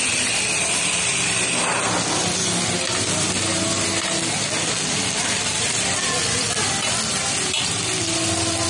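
Sliced beef, sausages and onion rings sizzling steadily on a round grill pan over a tabletop gas burner. A few sharp metallic clicks come through, from the tongs tapping the pan as the food is turned.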